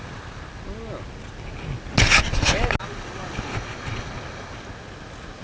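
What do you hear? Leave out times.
Open-air beach ambience of wind on the microphone and a low wash of small waves, with faint distant voices.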